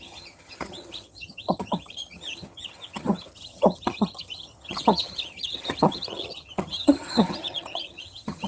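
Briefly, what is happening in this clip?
Newly hatched Cheonggye chicks peeping constantly in a crowded brood, with the mother hen clucking among them.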